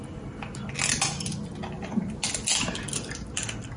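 Scissors snipping and cracking through a cooked prawn's shell: a run of short, crisp snips, the loudest a little past halfway.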